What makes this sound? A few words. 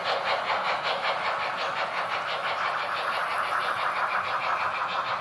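steam locomotive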